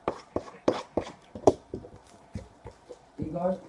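Hands handling a sealed cardboard trading-card box, picking it up and working at it: a quick run of sharp taps and clicks, with a short voice near the end.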